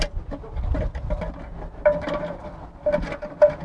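Plastic flush-valve parts of an IFØ Aqua toilet cistern clicking and tapping as they are handled and pushed back onto their guide, with a couple of short squeaks of plastic rubbing about two and three seconds in.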